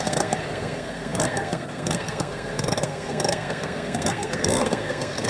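Small trials motorcycle engine running and being blipped unevenly as it is ridden over an obstacle course, with a background of crowd murmur.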